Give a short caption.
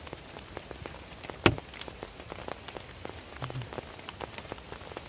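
Steady rain pattering on a tarp shelter.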